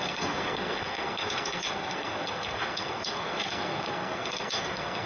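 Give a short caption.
Light, irregular metallic clicks and ticks, with a few sharper ones, from small parts being handled as the rocker cover is taken off a miniature inline two-cylinder four-stroke model engine.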